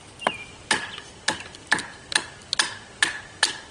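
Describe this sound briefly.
A bushcraft knife chopping into a piece of wood to cut away a knot, as a series of sharp knocks.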